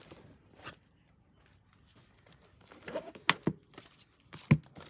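Crinkling and rustling as manga books are handled and taken out of a bag, with a few light knocks about three seconds in and again near the end.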